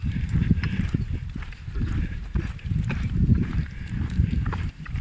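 Footsteps and a pushchair's hard wheels rolling over an asphalt road, giving an uneven clatter of small clicks over a low rumble.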